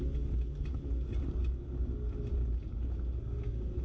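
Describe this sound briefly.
Off-road competition car's engine heard from inside the cabin, revving up and falling back again and again as it is driven over a rough dirt course, with occasional sharp knocks from the body.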